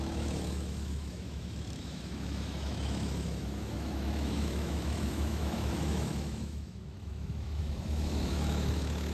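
Several rental go-kart engines running at speed as a group of karts passes by, the sound swelling and fading as they go past, with a short dip about three quarters of the way through before it swells again.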